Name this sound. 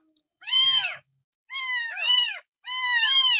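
kitten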